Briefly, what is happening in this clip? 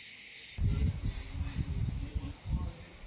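Crickets chirring in a steady, high-pitched chorus.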